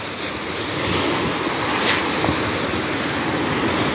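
Small sea waves breaking and washing up a sandy beach: a steady wash of surf.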